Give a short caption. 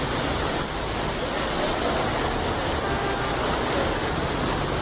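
Cars driving through deep floodwater on a road, the water splashing and rushing loudly over the sound of their engines.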